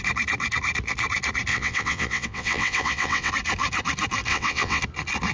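Leatherman Surge multitool saw blade sawing a stick in quick, even back-and-forth strokes, a rasping sound.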